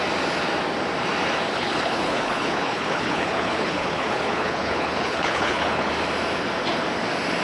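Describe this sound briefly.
Boeing 777-300ER's twin GE90 turbofans running as the airliner rolls out after landing, a steady distant rushing noise with a faint steady whine in it.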